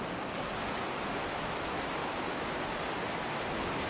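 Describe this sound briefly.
Fast, muddy mountain river rushing over rocks and gravel.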